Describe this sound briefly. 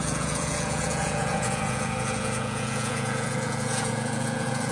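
Small petrol engine running steadily at a constant speed, with a fast, even throb.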